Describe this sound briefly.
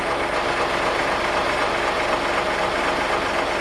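Yanmar inboard marine diesel engine idling steadily, heard close up in the boat's engine compartment.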